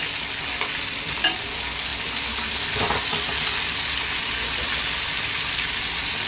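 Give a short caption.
Masala-marinated chicken leg pieces sizzling as they fry in hot oil in a stainless steel pan.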